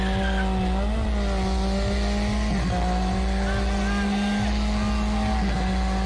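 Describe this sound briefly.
Toyota sedan doing a burnout: its engine is held at high revs in a loud, steady drone that dips briefly a few times, while the driven tyres spin and squeal on the pavement.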